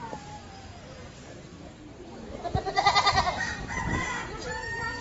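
A rooster crowing once, starting about halfway through and lasting a couple of seconds.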